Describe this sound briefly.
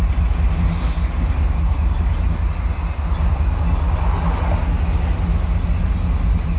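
A 1951 Chevrolet 3100 pickup's engine idling steadily.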